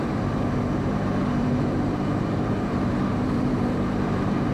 In der Zeche Carl in der Künstlergarderobe. Der Klang der Kühlschränke.
At the backstage area of the cultural venue Zeche Carl. The sound of the refrigerators.
Projekt - Stadtklang//: Hörorte - topographic field recordings and social ambiences